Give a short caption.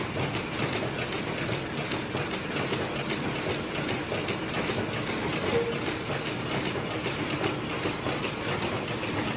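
Automatic box folder-gluer machine running at speed: a steady, dense clatter of belts and rollers as printed carton blanks feed through the gluing and folding sections.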